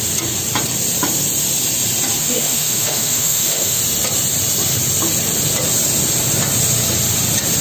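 Pieces of octopus sizzling steadily on a hot flat steel griddle, with a few scrapes and clicks of a metal spatula and tongs turning them.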